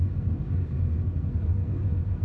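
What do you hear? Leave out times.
Steady cabin noise inside a British Airways Airbus A320 in flight: a deep, even rumble of engines and airflow, with a faint steady hum and whine of the engines running through it.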